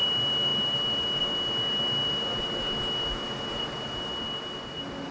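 Motorised beamline stage moving up, its drive giving a steady high-pitched whine that fades out near the end.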